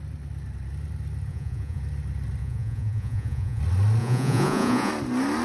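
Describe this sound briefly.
545-cubic-inch big-block Ford V8 in a rock buggy revving hard in repeated bursts under load as it claws up a steep dirt climb, dropping back toward idle between them.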